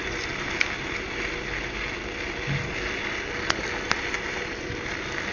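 Steady whirring of a small electric motor running on the fischertechnik rig, with a few light clicks about half a second in and twice around three and a half seconds in as the test probe and wires are handled.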